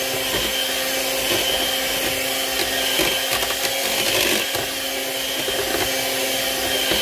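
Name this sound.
hand mixer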